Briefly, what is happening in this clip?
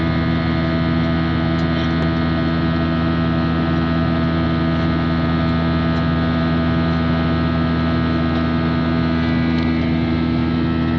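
Steady drone of an airliner's engines heard inside the cabin: a loud, unchanging hum with several steady tones.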